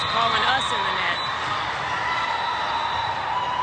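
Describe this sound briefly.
Echoing din of a large hall full of volleyball courts: balls being bounced and struck, with a steady murmur of voices, and a few louder, sharper ball hits standing out.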